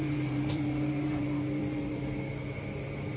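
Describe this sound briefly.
PRO-45A tilting edge banding machine running, its motors giving a steady hum.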